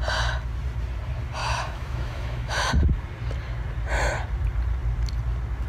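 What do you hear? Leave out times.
A woman breathing hard through her mouth in four short hissing breaths, her mouth burning from very spicy Korean fire noodles.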